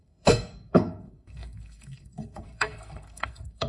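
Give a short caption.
Wooden spoons stirring and tossing saucy braised pork ribs in a wok, with irregular knocks and scrapes against the pan.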